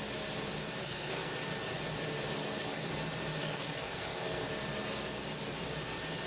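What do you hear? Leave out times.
Concrete plant machinery and a truck mixer running steadily while steel fibres are dosed into the mix. A loud constant drone with a high whine over a low hum.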